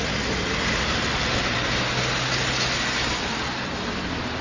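Road traffic: a motor vehicle's engine running with a steady low hum over general traffic noise.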